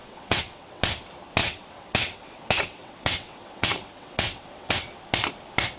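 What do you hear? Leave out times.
Hand hammer beating a red-hot iron shovel blade on a stone anvil.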